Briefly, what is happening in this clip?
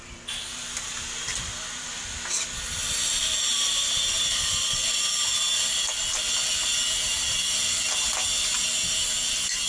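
A knife and hands working a raw plucked chicken on a plastic cutting board: scattered clicks and knocks.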